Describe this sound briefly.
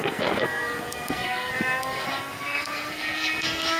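Radio-controlled model airplanes flying overhead: the propeller motors give a steady whine that rises and falls in pitch with throttle.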